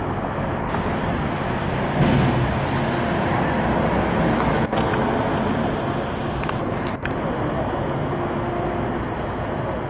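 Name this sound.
engine noise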